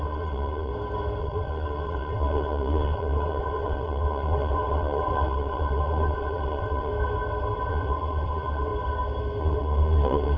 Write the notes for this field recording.
departure, train sounds recorded with contact mic